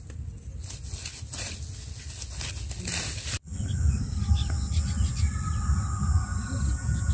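Amaranth plants being cut with scissors: a run of short crisp snips and rustles. After a sudden cut about halfway through, outdoor ambience takes over: a steady high insect drone, wind rumbling on the microphone and faint bird calls.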